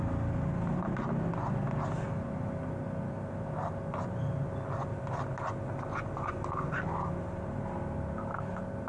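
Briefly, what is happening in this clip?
Metal spoon scraping and tapping against a plastic bowl and small plastic cups while pellets are scooped and portioned. The taps are scattered.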